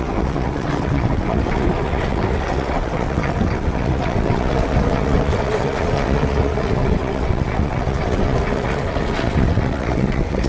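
Fishing boat's engine running steadily, a dense low drone with a faint steady whine above it.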